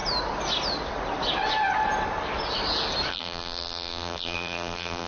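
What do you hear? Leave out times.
Small birds chirping, with many quick falling calls over a steady rushing background.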